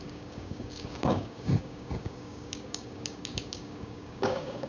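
Close handling noise: soft scattered clicks, scuffs and rustles of movement against a blanket, with a sharper knock about a second in and another near the end.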